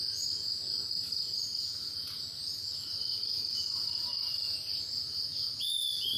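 Insects trilling, a steady high-pitched drone. Near the end there is a brief chirp and a soft thump.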